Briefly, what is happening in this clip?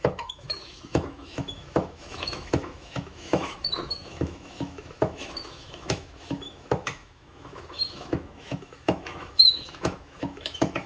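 A master cylinder being bench bled by hand: the piston is pushed in and let back out again and again, giving a run of small clicks and short high squeaks, with a couple of longer noisy stretches as fluid and air are forced through the clear bleeder tubes back into the reservoir.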